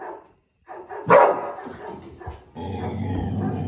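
Border collie puppy barking: a few short low calls, then one loud, sharp bark about a second in. A steady drawn-out low sound follows near the end.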